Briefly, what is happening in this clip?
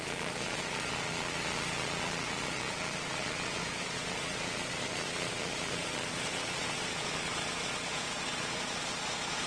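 Pressure washer's engine running steadily, with the hiss of a rotary flat surface cleaner spraying water onto concrete.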